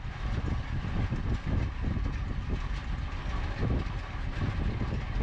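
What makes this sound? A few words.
bale elevator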